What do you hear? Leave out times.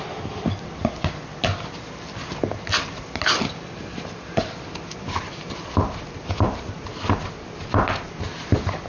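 Plastic dough scraper chopping cold butter cubes into flour in a glass bowl.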